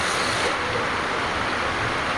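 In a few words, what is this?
frying oil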